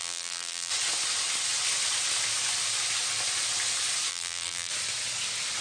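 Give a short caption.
Pieces of yellowfin tuna shallow-frying in hot oil in a wok, with a steady, dense sizzle.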